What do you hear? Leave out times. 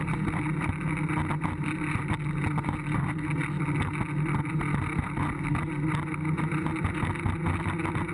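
Tricopter's three electric motors and propellers, heard from the camera on board: a loud, steady buzzing hum with several held pitches that waver slightly as it holds its flight in strong wind.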